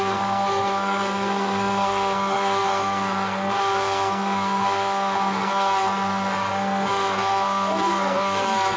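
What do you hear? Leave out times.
Hand-held immersion blender running steadily in a pot of vegetable soup, puréeing it into a cream: a continuous, loud electric motor whine.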